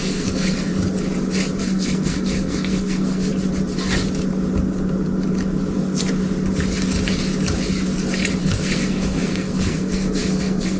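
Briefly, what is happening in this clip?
Hands rolling and shaping soft bread dough pieces on a silicone baking mat: soft rubbing with scattered light taps and clicks, over a steady low hum.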